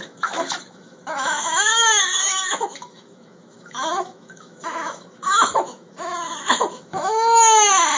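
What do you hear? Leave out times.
Young baby crying while being bathed, in repeated bursts of wails that rise and fall in pitch, with short quiet gaps between them.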